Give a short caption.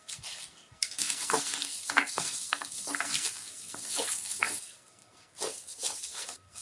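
Wet, squishy rustling of seasoned young radish greens being mixed and packed by gloved hand in plastic containers, with scattered small clicks.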